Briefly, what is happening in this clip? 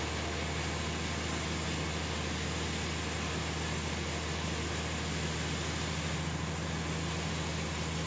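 Sawmill running steadily as it saws a large trembesi (rain tree) log: a constant low machine hum under an even rushing noise, with no break or change.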